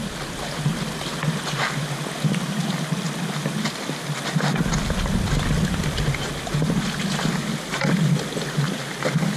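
A canoe being walked down a shallow, rocky stretch of river: scattered knocks and scrapes against the rocks, about half a dozen, over the steady wash of running water.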